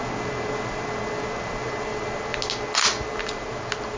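Sony a6000 mirrorless camera's shutter firing at a slow quarter-second shutter speed: one short, quiet click about three seconds in, with a few faint ticks just before it.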